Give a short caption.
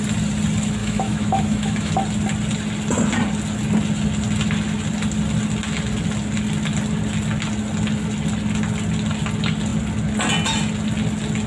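Cooked rice frying in oil with garlic in a wok, a steady sizzle over a low hum, broken by scattered scrapes and knocks of a spoon and wooden spatula against the pan.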